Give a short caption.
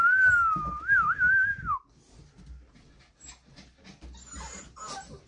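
American Bully puppy whining to be held.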